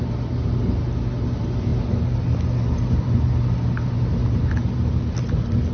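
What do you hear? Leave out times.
A steady low mechanical hum.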